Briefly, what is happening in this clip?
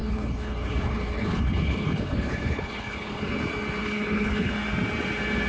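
Kenworth T270 rollback's diesel engine running with a steady whine from the PTO-driven hydraulic system.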